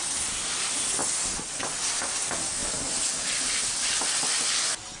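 Garden hose spray nozzle hissing as it sprays water over a swordfish's skin and the wet deck, with scrubbing strokes of a stiff brush, as the fish is rinsed and scrubbed clean before filleting. The spray cuts off suddenly about five seconds in.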